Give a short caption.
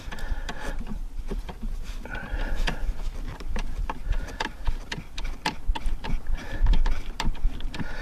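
Scattered small clicks, taps and light metallic rattles of hands fitting and hand-tightening the heater core's coolant pipe connection up under a van's dashboard.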